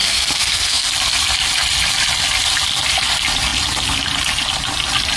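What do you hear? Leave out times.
Marinated fish deep-frying in hot oil in a kadhai.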